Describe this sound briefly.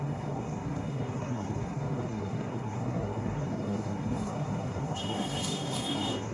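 Steady rumble of road traffic.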